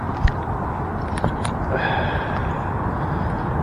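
Steady wind noise on the microphone, with a few small clicks and taps from hands working a jig out of a fish's mouth, about half a second and one and a half seconds in.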